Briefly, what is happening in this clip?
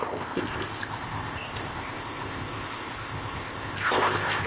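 River water running and trickling steadily, with a few brief splashes.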